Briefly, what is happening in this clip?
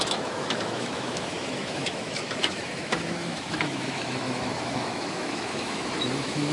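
Footsteps clanking and rattling on the metal-slat deck of a suspension bridge, in irregular sharp clicks. Under them runs the steady rush of the river below.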